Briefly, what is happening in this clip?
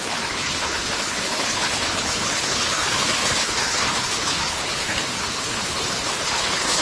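A cascading mountain creek: water rushing steadily over rock ledges and slabs in a loud, even roar.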